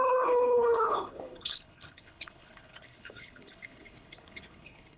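A long held voice-like tone fades out in the first second or so. Then faint, scattered drips and ticks follow as the last of the old engine oil runs out of the drain hole into a bowl.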